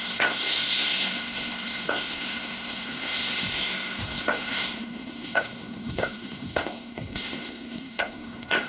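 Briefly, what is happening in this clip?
Diced bell peppers, onion and garlic sizzling in a hot metal frying pan while a wooden spatula stirs and clicks against the pan.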